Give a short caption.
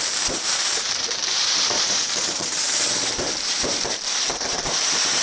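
Fireworks display going off: a continuous dense crackling, with many sharp cracks and bangs coming in quick irregular succession from bursting aerial shells and crackling stars.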